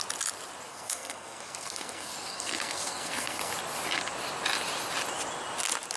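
Crunching bites into a Takis Xplosion rolled corn tortilla chip: a few sharp crunches in the first second, then quieter chewing. A short burst of crackling comes near the end.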